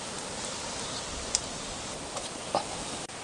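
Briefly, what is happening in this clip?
A steady outdoor hiss with a few light clicks and knocks, about three in all, as a man climbs a tree trunk barefoot.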